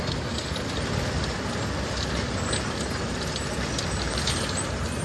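Wirtgen W100 CFi cold planer milling the road surface, its diesel running steadily under load while milled asphalt pours off its conveyor into a tipper truck's body, with many scattered sharp clicks and rattles from the falling chunks.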